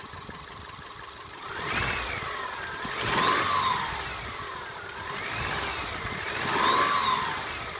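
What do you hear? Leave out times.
2001 Subaru Legacy Outback's 2.5-litre flat-four boxer engine, a high-mileage unit at about 215,000 miles, running a test. It idles steadily.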